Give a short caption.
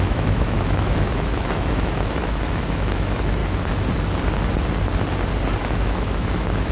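Steady hiss with a low hum and scattered faint clicks and pops: the surface noise of an early sound-film soundtrack.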